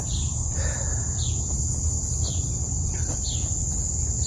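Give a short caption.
Insects, crickets by the sound of it, keeping up a steady high-pitched drone.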